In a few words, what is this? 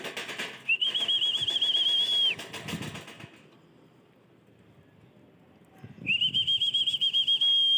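whistle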